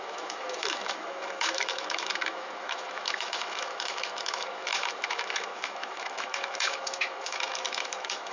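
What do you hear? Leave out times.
Irregular clicks, taps and rattles of a small ratchet working 10 mm bolts up inside a car's front wheel arch, mixed with crackles of the plastic arch liner being handled.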